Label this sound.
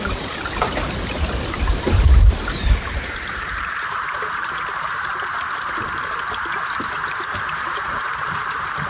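stream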